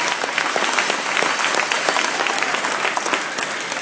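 Audience applauding, the clapping thinning out toward the end.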